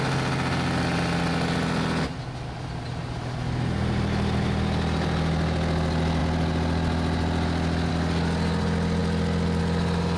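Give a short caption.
Straight-piped Cummins 855 small-cam inline-six diesel of a 1965 White Freightliner truck pulling on the road, heard from inside the cab.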